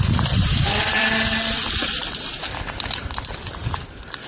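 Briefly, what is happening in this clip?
Rusty iron gate being unbolted and swung open: a clank and rattle.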